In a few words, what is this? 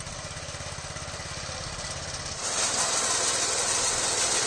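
reaper engine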